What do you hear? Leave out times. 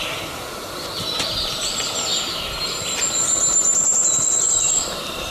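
Forest ambience: birds calling and insects chirping on high, steady notes.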